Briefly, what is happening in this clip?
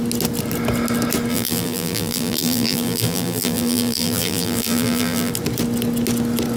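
Metal lock pick working the pin tumblers of a challenge lock cylinder under a tension wrench: irregular small clicks and ticks as the pins are lifted one after another.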